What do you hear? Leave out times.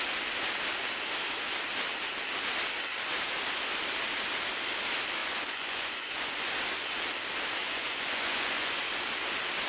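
Oxy-acetylene welding torch flame, fed with acetylene from a carbide generator, hissing steadily while welding aluminium into a motorcycle crankcase's oil drain bolt hole.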